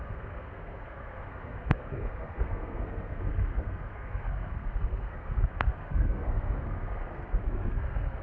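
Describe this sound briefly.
Outdoor seafront ambience.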